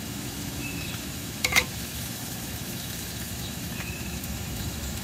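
A large Case XX Bowie knife splitting a thin stick of wet wood on a tree stump: one sharp knock about one and a half seconds in and faint light cracks near the end, over a steady low outdoor rumble.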